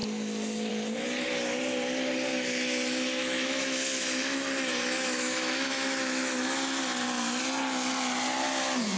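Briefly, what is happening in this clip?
Compact diesel pulling tractor's engine held at full throttle under load while pulling the sled, its pitch climbing in small steps.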